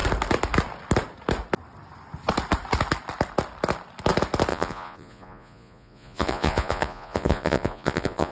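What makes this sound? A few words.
firecrackers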